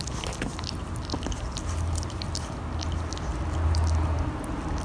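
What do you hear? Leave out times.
Small dog gnawing on a chew toy: faint, irregular small clicks and crunches of teeth on the toy.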